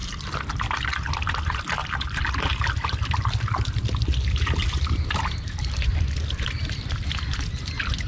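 Water trickling and splashing irregularly as whole tilapia are washed after cleaning, over a low steady hum.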